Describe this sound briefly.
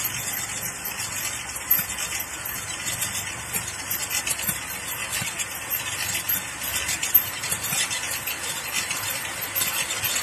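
Homemade electric Krot cultivator running, its electric motor driving goose-foot rotary tines through unbroken virgin soil, with a faint steady whine and constant clinking and rattling of metal and clods.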